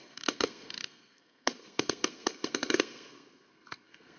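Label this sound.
fireworks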